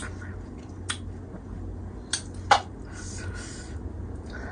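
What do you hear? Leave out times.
Close-up eating sounds: a person chewing tandoori chicken taken by hand, with soft wet chewing and sharp mouth clicks and smacks at irregular intervals over a steady low hum.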